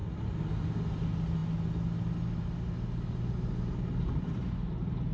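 Toyota MR2 Turbo's turbocharged four-cylinder engine pulling under throttle at about 65 mph, heard from inside the cabin as a steady engine drone with turbo sounds, mixed with road noise.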